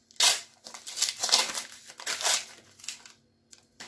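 Match Attax trading-card pack wrapper being torn open: a sharp rip about half a second in, then the wrapper crinkling as it is pulled apart and the cards are drawn out.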